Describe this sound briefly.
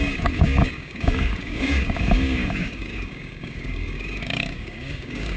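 KTM 300 two-stroke dirt bike engine revving up and down repeatedly while ridden over a rough trail, with frequent knocks and clatter from the bike hitting roots and ruts.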